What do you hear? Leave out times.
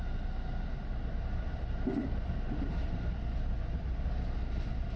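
JR West 223 series 2000-subseries electric train running at speed, heard from behind the driver's cab.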